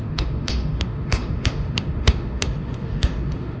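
An apple-sized lump of moist pottery clay slapped back and forth between the palms to pound it into a ball: a run of sharp, short pats, about three a second.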